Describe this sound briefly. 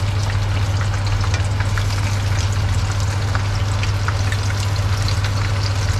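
Battered tempura pieces deep-frying in a pan of oil, a dense steady crackle with many small pops.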